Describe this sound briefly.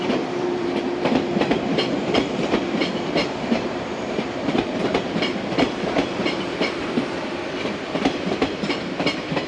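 Yellow JR West electric multiple unit running away.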